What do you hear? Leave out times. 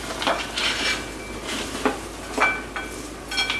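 Irregular knife taps on a wooden cutting board as Campari tomatoes are sliced, mixed with light clinks of dishes and utensils.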